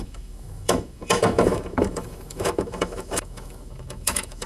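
Scattered sharp clicks and light knocks of hand work on a sheet-metal equipment cover as a grounding wire is unfastened, the loudest of them about a second in.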